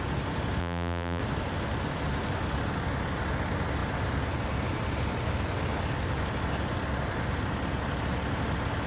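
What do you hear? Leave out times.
Road traffic: cars and SUVs passing on a multi-lane road, a steady low rumble with no distinct events.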